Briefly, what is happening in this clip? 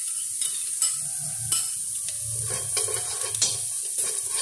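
Minced garlic sizzling in oil in a wok, with wooden chopsticks clicking and scraping against the pan as it is stirred; the sizzle softens a little over time.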